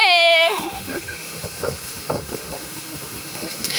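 Low road noise from a ride on a small motorbike, with engine and street traffic, opening with a short, wavering, high-pitched vocal exclamation.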